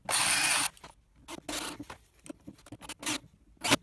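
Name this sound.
cordless drill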